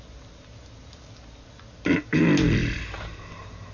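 A man's short wordless vocal sound a little past halfway, loud and falling in pitch, after a couple of seconds of faint room noise.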